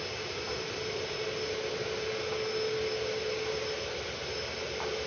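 Steady mechanical hum, one constant tone over an even hiss.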